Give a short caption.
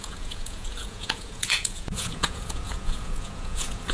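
Thick pink slime being pressed, folded and stretched by hand, crackling and popping.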